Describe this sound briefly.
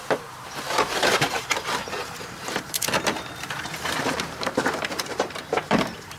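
Plastic door trim panel of a 1991 Ford F-150 being worked loose and handled, with its clips and switch parts: irregular clicks, knocks and rattles.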